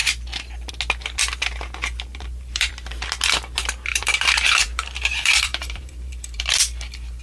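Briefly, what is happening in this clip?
Springfield Armory 1911 pistol being handled: clusters of sharp metallic clicks and rattles, separated by quiet gaps.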